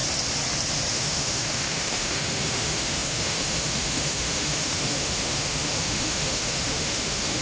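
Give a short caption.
Heavy rain pouring steadily, a dense even hiss.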